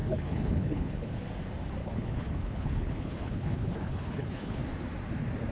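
Sea surf breaking and washing across a flat concrete slipway, a steady rushing of water, with wind rumbling on the microphone.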